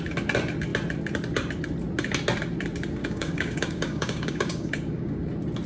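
A utensil stirring a thick mix of yogurt, mashed banana and peanut butter in a mixing bowl, clicking and scraping against the bowl several times a second in an uneven rhythm.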